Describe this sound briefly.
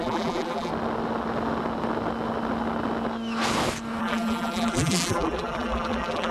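Onboard sound of a SkyHunter model plane's electric pusher motor and propeller running steadily at cruise: a constant hum under rushing wind noise.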